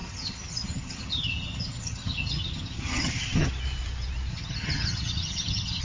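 Songbirds chirping and singing faintly in bankside trees. A single sharp knock a little past halfway is the loudest sound.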